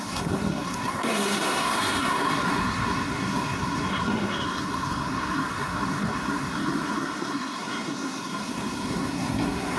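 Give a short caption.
Volvo EC250E excavator's diesel engine working through demolition.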